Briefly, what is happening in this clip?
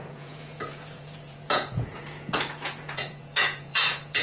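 A metal spoon clinking and scraping against a ceramic soup bowl while someone eats soup. There is a run of irregular clatter first.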